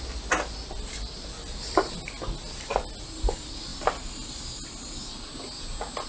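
Insects droning steadily on one high pitch, with scattered light clicks and taps.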